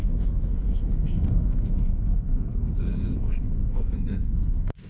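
Steady low rumble of engine and road noise inside a car's cabin while driving, which cuts off abruptly near the end.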